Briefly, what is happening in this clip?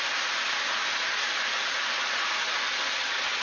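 A small motor whines as it turns the Olds Elevator's rotating casing around its fixed screw.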